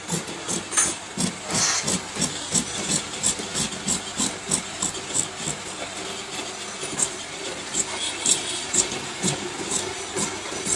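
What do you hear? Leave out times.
Large steel tailor's shears cutting through shirt fabric on a table, the blades snipping in a quick, irregular run of clicks.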